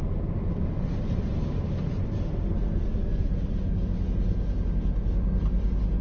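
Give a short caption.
Scania R450 lorry's diesel engine running with a steady low drone.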